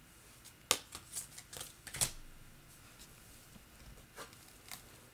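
Tarot cards being shuffled and handled: a few faint snaps and taps, the loudest about two seconds in.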